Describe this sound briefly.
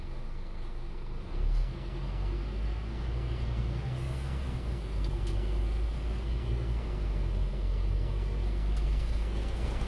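Inside a Scania OmniCity single-deck bus.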